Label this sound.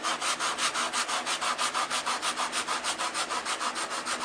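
sandpaper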